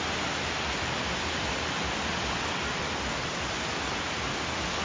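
Waterfall cascading over rock ledges close by: a steady, even rush of water.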